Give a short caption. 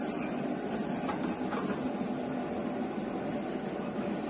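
Gear-cutting machine running steadily as it cuts a gear, a continuous mechanical noise with a low steady hum.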